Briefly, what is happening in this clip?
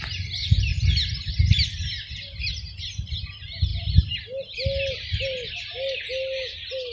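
Many small birds chirping in a dense, busy chorus.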